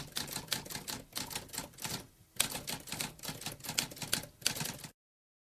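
Typewriter typing: a rapid run of key strikes, several a second, with a brief pause about halfway through, stopping about four and a half seconds in.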